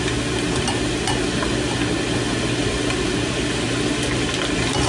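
Raw cut potato fries deep-frying in hot grease in a small glass pot: a steady sizzling and bubbling hiss, with scattered sharp pops and one louder pop near the end.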